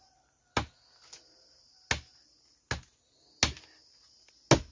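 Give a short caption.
Machete chopping into a small tree trunk.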